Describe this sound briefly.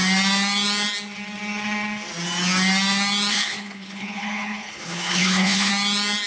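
Kawasaki KX85 two-stroke single-cylinder dirt bike engine, fitted with a 12-oz Steahly flywheel weight.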